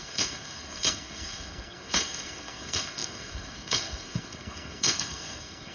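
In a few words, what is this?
knock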